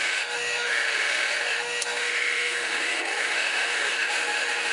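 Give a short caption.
Small bench grinder running steadily with a wire wheel, the steel head of a ball peen hammer held against it to clean it: a steady motor hum under a dense wiry hiss, the pitch wavering now and then as the head is pressed in and moved about.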